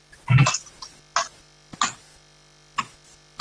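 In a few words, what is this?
keyboard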